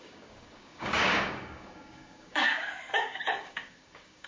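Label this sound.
oven door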